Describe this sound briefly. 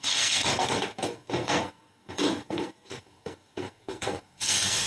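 Steel spoon scraping and stirring cumin seeds and ground spices around a metal frying pan as they roast on low heat.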